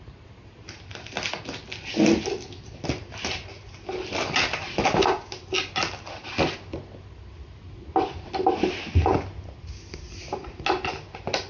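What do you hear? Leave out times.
A kitten shoving its head against and under a wicker toy cart on a towel and mat makes soft, irregular rustling and scuffing in short clusters with brief quiet gaps.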